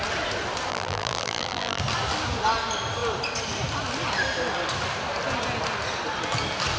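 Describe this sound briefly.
Badminton hall during doubles play: scattered sharp racket-on-shuttlecock hits and footfalls from several courts, with players' calls and spectators' chatter, all echoing in a large indoor hall.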